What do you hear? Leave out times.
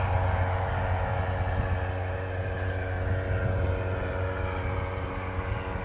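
ATV (four-wheeler) engine running with a steady drone that slowly grows fainter.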